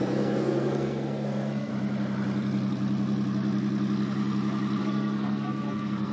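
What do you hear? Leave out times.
Engine of a modified Ford Mustang II running at low, steady revs as the car drives off.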